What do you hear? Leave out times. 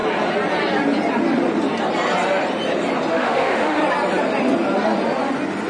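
Indistinct chatter of many people talking over one another in a crowded office.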